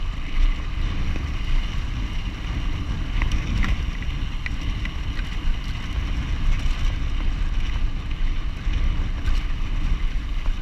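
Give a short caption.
Wind buffeting the microphone over the steady rumble of mountain bike tyres rolling on a gravel track, with a few small clicks and rattles from the bike.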